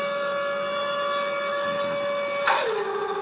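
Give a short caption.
A steady hum of several held tones.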